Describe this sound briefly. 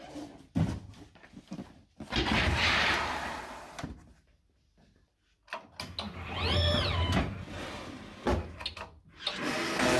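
Semi-automatic cardboard-box opening machine running through repeated cutting cycles, its blade unit cutting into corrugated cardboard boxes for a hinge cut. Each cycle brings a motor whine that rises and falls in pitch and rushing noise from the cut, with short quiet pauses between boxes.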